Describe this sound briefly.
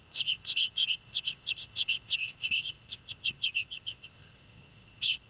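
Birds calling in a yard.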